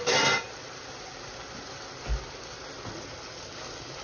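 Stainless steel cookware clanking twice at the start, then a faint steady hiss from the pot simmering on the gas hob, with one soft thump about two seconds in.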